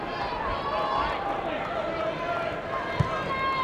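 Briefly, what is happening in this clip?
Basketball arena crowd: many voices talking and calling out at once over a steady din.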